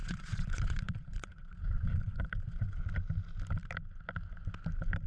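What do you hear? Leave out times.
Drift trike running over snow, picked up close by a GoPro mounted on it: a loud, continuous rumble with constant rattling and knocking of the wheels and frame, and wind buffeting the microphone.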